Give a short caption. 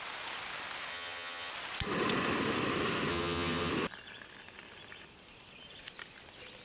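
Backpacking canister stove hissing steadily under its pot.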